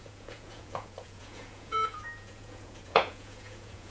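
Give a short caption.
A puppy gnawing and handling a wooden stick on a laminate floor.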